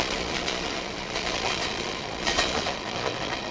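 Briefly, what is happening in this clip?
A JNR 489 series electric multiple unit runs past close by. Its motors whine in tones that rise slowly in pitch as it gathers speed.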